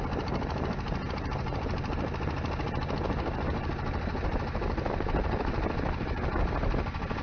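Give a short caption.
Engine of a small wooden boat running steadily under way, with a constant engine note heard from on board.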